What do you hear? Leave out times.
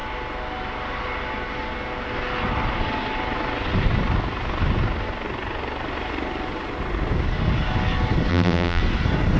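Airbus Helicopters AS365 Dauphin running on the ground: a steady turbine whine over a heavy rotor rumble.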